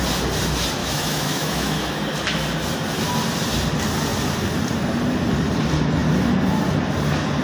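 Steady rustling and rubbing noise from a handheld phone being carried around, picked up by its own microphone.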